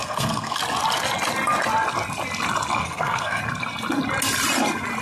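Spinach and vegetable curry bubbling at a boil in a steel kadai, with scattered small pops and two sharp clicks near the end.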